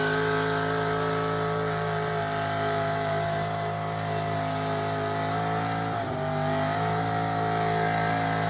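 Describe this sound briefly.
Mega truck's engine held at high revs while its giant tyres spin in a smoky burnout. The pitch stays nearly steady, wavering a little.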